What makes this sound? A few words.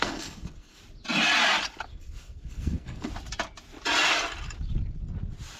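hand tool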